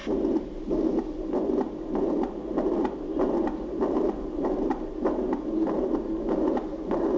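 Recorded heart sounds of mitral regurgitation played back: a whooshing murmur across each systole, pulsing with every heartbeat in an even rhythm.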